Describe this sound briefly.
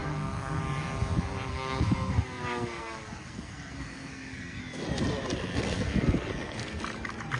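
Twin electric motors and propellers of an RC Twin Otter model airplane in flight.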